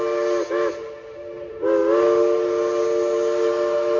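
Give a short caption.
Steam locomotive's chime whistle blowing long, a steady three-note chord.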